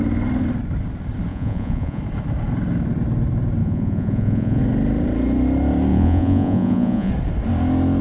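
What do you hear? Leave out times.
Cagiva Elefant 750's air-cooled Ducati V-twin under way, its revs climbing through the gears.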